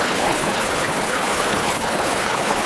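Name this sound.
water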